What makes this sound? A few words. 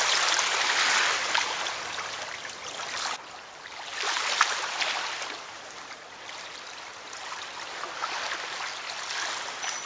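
river water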